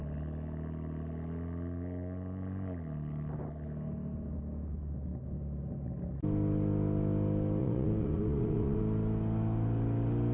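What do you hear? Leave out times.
Straight-piped Hyundai Genesis Coupe's turbocharged engine and exhaust droning steadily while cruising.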